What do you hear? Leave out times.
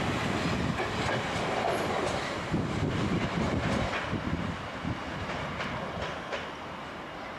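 South Western Railway Class 701 electric multiple unit passing close by, its wheels clicking over rail joints.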